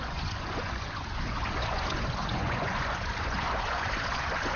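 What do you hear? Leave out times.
Steady hiss and trickle of shallow tidal water over a mudflat, with wind rumbling on the phone's microphone.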